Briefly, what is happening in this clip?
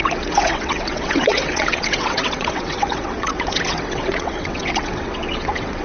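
River water lapping and gurgling right at a microphone held at the surface.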